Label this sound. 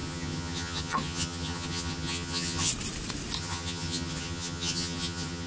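click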